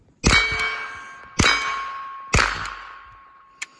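Three suppressed gunshots from a handgun-style firearm, about a second apart, each a sharp report followed by a long metallic ringing that fades slowly. A short click sounds near the end.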